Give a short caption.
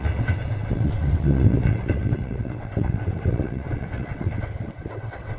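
Passenger coaches rolling past, their wheels clicking repeatedly over rail joints over a steady rumble.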